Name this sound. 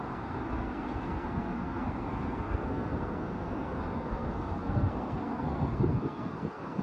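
train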